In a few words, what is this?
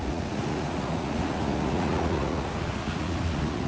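sea waves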